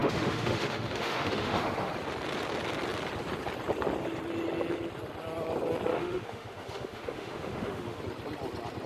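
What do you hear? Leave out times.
Wind rushing over the microphone of a moving vehicle on a dirt track, with its engine running underneath.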